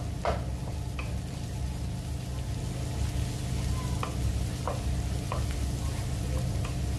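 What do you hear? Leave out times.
Chopped onion, garlic and ginger sizzling in a nonstick wok as they are sautéed toward golden brown, stirred with a wooden spatula that gives scattered light taps and scrapes against the pan.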